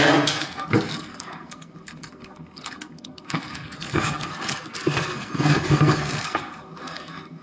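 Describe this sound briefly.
Close handling noise: black plastic sheeting rustling and crackling while crumbly white material is broken up by hand.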